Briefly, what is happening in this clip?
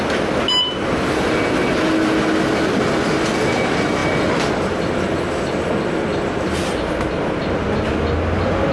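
Volvo B9TL double-decker bus heard from inside the cabin while on the move: its rear-mounted six-cylinder diesel runs under way amid steady road noise and body rattles.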